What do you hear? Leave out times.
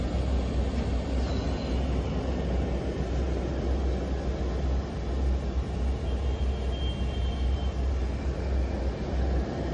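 Steady low rumble of a sleeper bus on the move, heard from inside the passenger cabin: engine and road noise without a break.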